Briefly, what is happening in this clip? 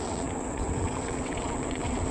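Steady wind rush on the microphone and tyre rumble from an e-bike rolling along a paved path. Short, high insect chirps are scattered through it.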